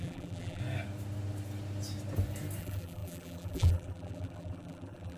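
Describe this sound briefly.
Water running faintly from a kitchen tap over a steady low electrical hum.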